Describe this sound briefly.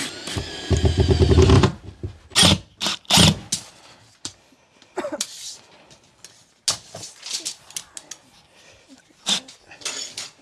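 Power drill driving drywall screws.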